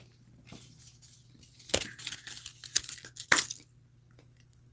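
Chocolate bar wrapper being handled and unfolded, crinkling and rustling in a few sharp bursts, the loudest about three and a half seconds in.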